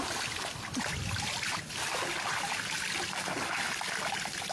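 Water splashing and sloshing in a shallow muddy ditch as a person wades through it and flings water with his hand, in short irregular splashes.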